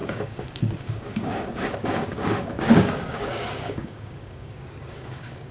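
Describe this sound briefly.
A large cardboard drawer sliding out of a cardboard advent calendar box.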